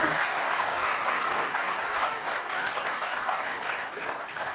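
Audience and panelists applauding, steady at first and then dying away near the end.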